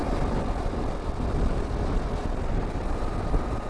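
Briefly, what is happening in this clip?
Motorcycle riding at about 50 km/h: engine and wind noise on the microphone as a steady loud rumble.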